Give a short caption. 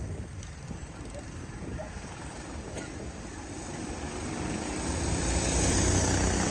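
Small go-kart engines running as karts lap the track, the sound swelling as a kart passes close.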